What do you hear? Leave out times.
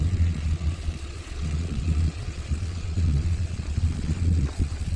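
A mountain bike being ridden along a sandy dirt track: an uneven, gusty rumble of wind on the microphone mixed with the tyres rolling over the loose ground.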